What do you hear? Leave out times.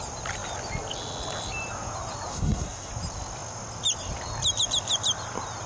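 Birds calling over a faint steady outdoor background with a thin high-pitched hum.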